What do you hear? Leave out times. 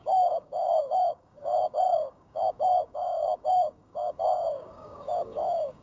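Spotted doves cooing.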